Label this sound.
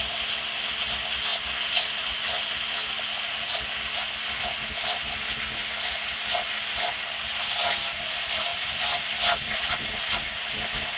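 angle grinder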